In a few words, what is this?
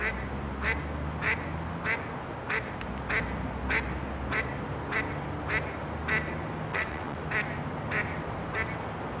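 duck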